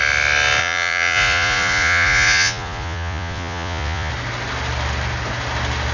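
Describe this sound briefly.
Table saw cutting a rabbet in a plywood panel.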